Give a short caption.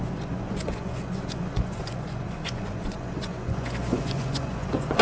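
Dough being handled on a stainless steel worktop and baking tray.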